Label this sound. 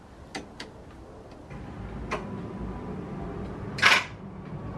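car engine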